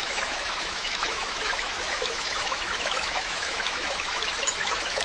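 Mountain stream flowing: a steady rushing of water with many small, brief splashes and trickles through it.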